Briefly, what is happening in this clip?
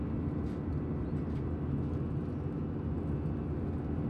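Airbus A319 airliner heard from inside the cabin beside the wing: a loud, steady drone of the turbofan engines and rushing air, with a few faint steady tones running through it.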